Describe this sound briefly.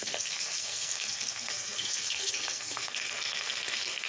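Freshly added sliced onions frying in hot oil in a metal kadai: a steady crackling sizzle, stirred with a metal spatula.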